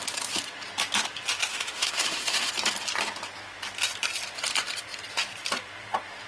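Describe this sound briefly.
Spice jars and plastic shaker tubs set down one after another into a plastic basket.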